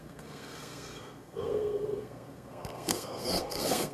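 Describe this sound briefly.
A person slurping ramen noodles off chopsticks.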